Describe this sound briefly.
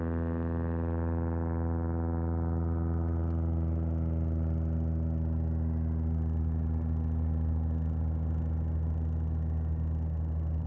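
Floatplane's propeller engine at full power on its takeoff run: a steady drone with many overtones.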